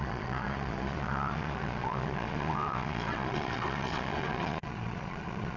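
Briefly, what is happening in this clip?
Low, steady engine rumble of a rail maintenance vehicle moving along the track.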